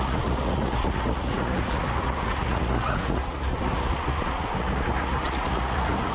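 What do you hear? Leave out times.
Steady rush of wind and road noise while riding an electric scooter along a street in traffic, a constant low rumble with no breaks.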